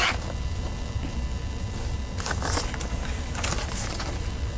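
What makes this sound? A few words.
plastic and paper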